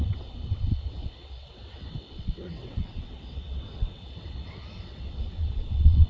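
Wind buffeting the microphone in uneven gusts, loudest at the start and again near the end. A steady high drone of insects runs underneath.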